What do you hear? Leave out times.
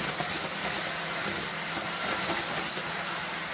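Dyson V15 cordless stick vacuum running in Auto mode with a steady rush of suction and a high whine.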